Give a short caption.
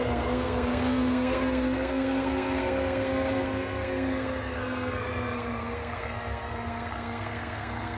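Diesel pickup truck pulling the sled at full throttle.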